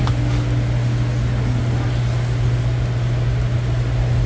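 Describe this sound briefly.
Steady low mechanical hum with an even hiss, as from a running fan or motor.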